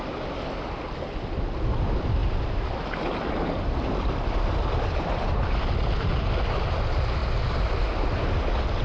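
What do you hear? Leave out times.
Sea waves washing against shoreline rocks.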